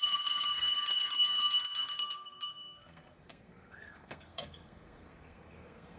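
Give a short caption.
A bell ringing with a steady, high, multi-toned ring.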